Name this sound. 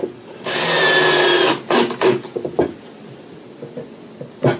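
cordless drill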